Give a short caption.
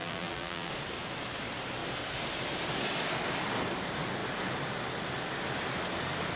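Heavy rain pouring onto a flooded street while cars drive through the standing water, their tyres throwing up spray.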